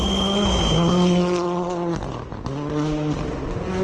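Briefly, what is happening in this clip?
Rally car engine at high revs coming through on a gravel forest stage.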